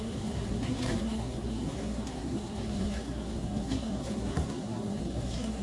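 Large stainless stockpot of water at a boil with ears of sweet corn in it: a quiet, steady bubbling hiss over a steady low hum, with a few faint ticks.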